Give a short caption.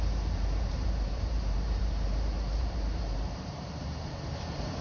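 Volvo B12BLEA articulated bus under way, heard from inside the rear section: a steady deep engine drone with road and body noise.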